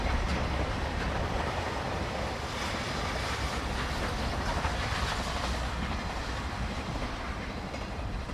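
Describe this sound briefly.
JR Freight EH500 electric locomotive hauling a long container freight train past at speed.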